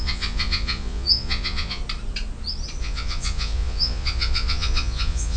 Saint Amand de Coly, little bird